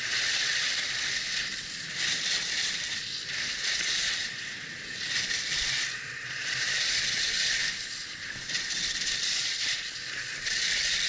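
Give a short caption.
Skis hissing and scraping over packed snow, swelling and fading with each turn.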